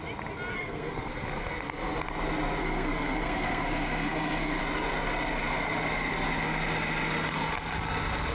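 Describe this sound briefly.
Jump plane engine and propeller noise in the cabin.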